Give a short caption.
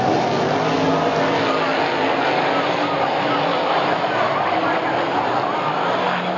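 Several speedway race car engines running hard as cars lap a dirt oval, their pitch rising and falling as they pass.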